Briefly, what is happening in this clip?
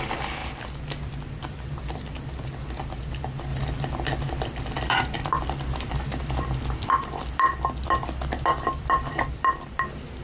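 Tomatoes sizzling and being stirred with a wooden spoon in a frying pan.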